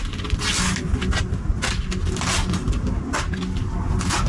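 Four sharp knocks, about one to one and a half seconds apart, from a dry coconut being struck while it is husked.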